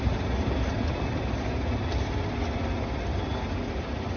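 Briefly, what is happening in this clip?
Farm tractor engine running steadily as it drives, towing a hay wagon, heard as a continuous low rumble.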